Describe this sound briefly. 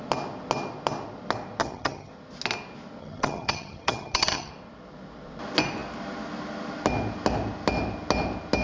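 Blacksmith's hand hammer striking hot iron on an anvil.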